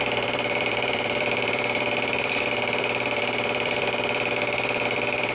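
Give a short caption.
Film projector running steadily: a continuous mechanical whirr and clatter with a high, even hum and no change in pace.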